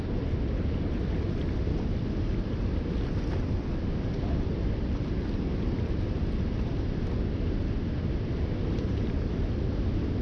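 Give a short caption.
Steady low roar of a waterfall and the fast, churning river below it, unbroken throughout.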